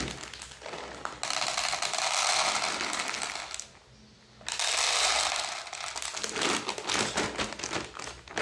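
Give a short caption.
Plastic bag of dry cat food being snipped open with scissors and handled, crinkling and crackling.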